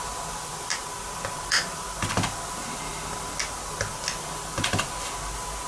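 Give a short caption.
Small clear acrylic stamp block tapping on an ink pad and pressing down onto paper card: faint, irregular sharp clicks and taps, about fifteen in all.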